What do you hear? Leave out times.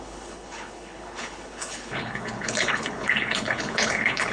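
Kitchen handling sounds: dishes and a dishwasher rack clinking and knocking, with sharp clicks.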